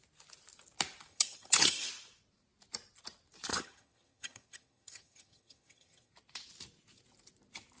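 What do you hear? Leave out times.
Hands working soft slime and clay: sticky clicks and crackles.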